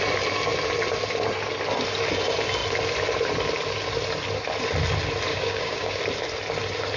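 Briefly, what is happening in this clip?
Raw mutton pieces sizzling as they fry in hot oil with fried onions in an aluminium pressure cooker: a steady hiss with many small pops of spitting oil.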